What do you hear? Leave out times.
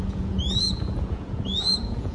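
Baby crested goshawk chick calling.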